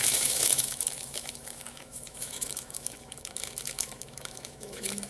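McDonald's burger wrapper crinkling as it is peeled back and folded around an Ebi Burger, loudest in the first second, then lighter scattered crackles.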